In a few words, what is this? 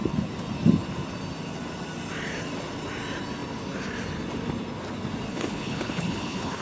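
traffic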